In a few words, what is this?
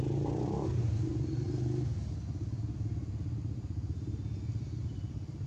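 vehicle engine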